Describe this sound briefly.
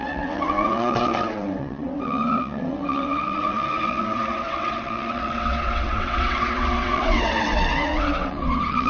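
A drift car's engine revving up and down over and over while its rear tyres squeal steadily, the car sliding sideways through a drift with the wheels spinning and smoking.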